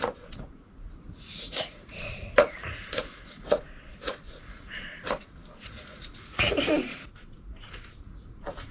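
Irregular light knocks and clicks of things being handled, with brief faint snatches of voice and a louder burst about six and a half seconds in.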